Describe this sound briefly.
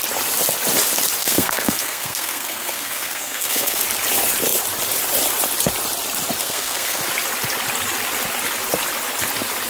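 Shallow creek trickling, with scattered splashes and knocks of footsteps as someone wades into the water.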